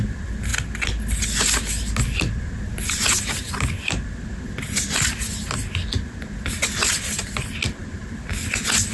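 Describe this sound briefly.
Oracle cards being handled one after another.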